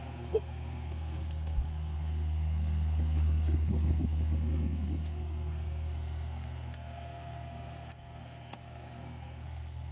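A steady low mechanical hum that grows louder over a couple of seconds in the middle and then eases back, with a few light clicks.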